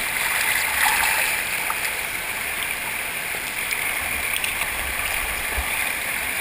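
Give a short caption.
Steady rush of river water running over shallow rapids close to the boat.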